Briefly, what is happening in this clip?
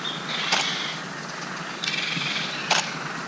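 Island forest ambience over a steady hiss.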